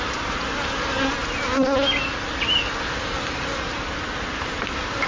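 Steady hum of a crowded honey bee colony in an open hive box, with a few wooden knocks and clicks as frames are handled, the loudest about one and a half seconds in.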